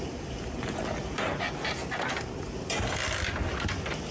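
Scattered knocks and clatter of hand work on a motorcycle, with the sharpest knocks about one and a half seconds in and around three seconds in, over a steady low rumble.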